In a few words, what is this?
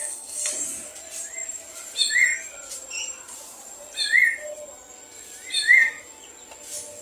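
songbird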